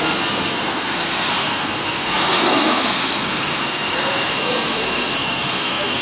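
Steady machinery noise of a refrigerator assembly plant's floor, with powered roller conveyors carrying fridges, and a thin steady high whine. It swells slightly about two and a half seconds in.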